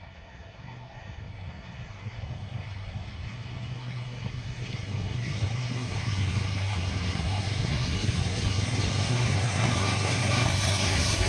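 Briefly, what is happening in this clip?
Diesel locomotive approaching.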